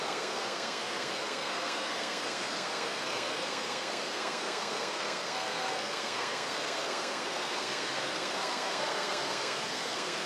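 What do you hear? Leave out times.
Steady rush of falling water from the rainforest exhibit's waterfall, an even hiss without any pitch.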